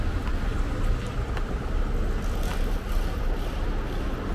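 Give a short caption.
City street traffic.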